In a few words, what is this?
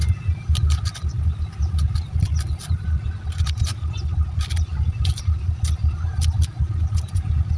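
knife cutting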